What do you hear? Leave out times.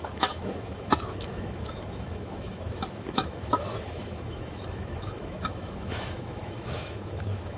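Metal fork scraping and clinking against a plate while gathering leftover noodles.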